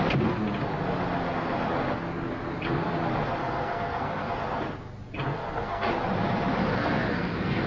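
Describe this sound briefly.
Car starter cranking the engine in three long tries separated by short pauses, without the engine catching, with a few knocks between the first tries. The last try is the loudest. The carburettor is flooded.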